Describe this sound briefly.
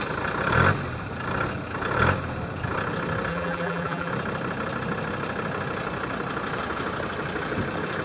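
Off-road 4x4's engine running.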